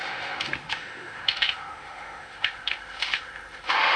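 Scattered sharp clicks and clacks at an uneven pace, like keys being struck, over a faint steady hum. About three and a half seconds in, a louder steady rushing noise sets in suddenly.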